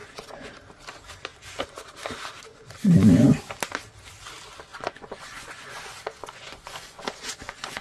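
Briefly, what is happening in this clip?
Soft rustling and light clicks of paper and card as a handmade junk journal is handled: loose cards pushed back into a page pocket and a page turned.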